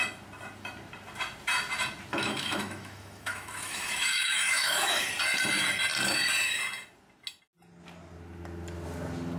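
Small steel bolts clicking against an aluminium rail, then a bolt head scraping for about three seconds as it slides along the rail's slot. The sound cuts off suddenly near the end and a low hum comes up.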